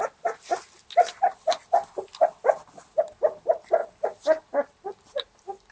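Young puppy crying in a rapid, even series of short high-pitched yelps, about four a second, fading toward the end.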